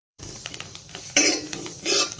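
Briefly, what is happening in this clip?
A metal spoon scraping and clinking against the bottom of an aluminium kadai as panch phoron seeds are stirred while dry-roasting, with the seeds rattling over the bare metal.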